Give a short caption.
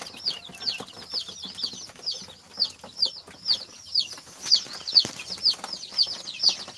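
A flock of month-old Arabian chicks peeping continuously.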